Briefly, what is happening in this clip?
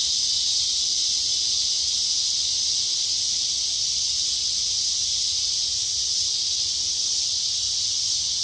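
Loud chorus of summer insects, a steady high-pitched buzzing drone that holds unbroken throughout, over a faint low rumble.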